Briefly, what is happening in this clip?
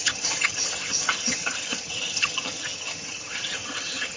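Close-up eating sounds: chewing and lip-smacking on duck curry and rice.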